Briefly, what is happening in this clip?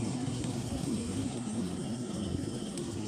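Backpacking stove on a Coleman butane-propane canister burning under a covered metal pot, with the water inside bubbling: a steady low rushing noise.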